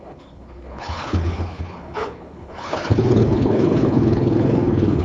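Honda Supra single-cylinder four-stroke motorcycle being started: a couple of seconds of starting attempts, then the engine catches and runs loudly for about two seconds before cutting off abruptly.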